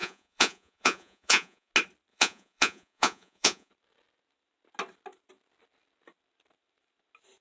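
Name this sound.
knife batoning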